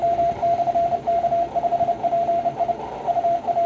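Morse code (CW) received on a Yaesu FTDX101MP transceiver: a single steady tone keyed in dots and dashes over faint band hiss. It is the DX station PJ2/K5PI sending his call sign, then UP and JA, meaning he is working split, listening up, and calling only for Japanese stations.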